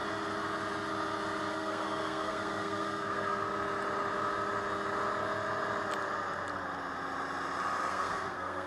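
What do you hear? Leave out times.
Aerocruiser SA-1100 hovercraft's engine and fan running steadily at high revs while under way.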